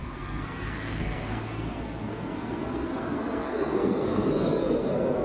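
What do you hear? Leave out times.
Alstom Citadis electric tram approaching and passing close by.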